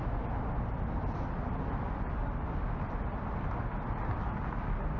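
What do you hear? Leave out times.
Steady city street noise, with a continuous low rumble of traffic.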